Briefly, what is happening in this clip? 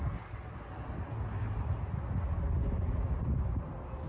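Wind rumbling and buffeting on a handheld phone microphone over outdoor lot ambience.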